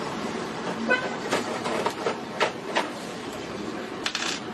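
Tower fan heater's fan running with a steady rush of air while the heater gives no heat, with scattered clicks and knocks of handling on its plastic casing and a short tone about a second in.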